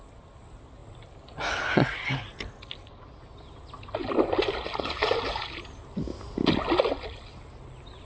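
Hooked zander splashing at the water's surface as it is played in on a float rod: three bouts of splashing, about one and a half seconds in, around four and a half seconds in, and around six and a half seconds in.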